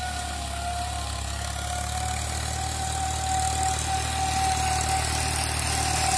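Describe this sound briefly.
Eicher 557 tractor's diesel engine running steadily under load while it drives a PTO mulcher shredding paddy straw.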